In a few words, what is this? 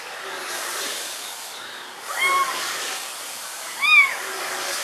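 kitten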